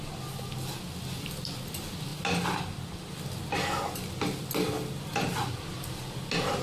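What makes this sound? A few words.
spatula stirring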